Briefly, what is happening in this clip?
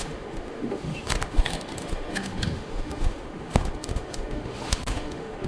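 A fishing reel being cranked against a fish on a hard-bent rod: irregular sharp clicks and knocks over a steady wash of wind and water.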